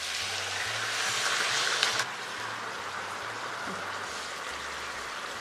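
Chicken pieces sizzling in a hot pan as white wine goes in and starts to cook off. The hiss swells for about two seconds, drops off suddenly, then settles into a steady, softer sizzle.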